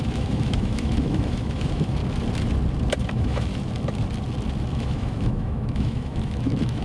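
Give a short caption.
Heavy downpour in strong wind: a dense, steady rush of rain with a heavy low rumble and many sharp raindrop ticks.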